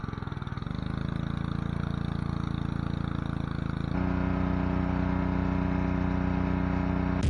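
Small gas engine on a Ryobi pressure washer with a Honda engine, pull-started and catching at once, then running steadily; about halfway through it gets louder.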